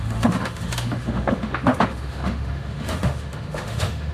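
Lifted Jeep Wrangler's engine running low and steady as it moves over a crushed sedan, with several sharp creaks and crunches from the car's bending sheet metal under the Jeep's weight.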